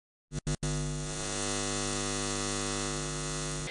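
Electrical neon-sign hum: two or three short crackles as it switches on about half a second in, then a steady buzz that cuts off just before the end.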